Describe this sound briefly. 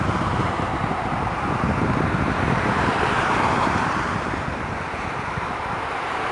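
Two cars driving past close by, one after the other, their tyre and engine noise swelling and fading.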